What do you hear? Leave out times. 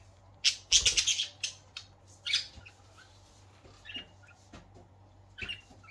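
Pet budgerigars giving scattered short chirps and squawks while climbing on a hanging toy.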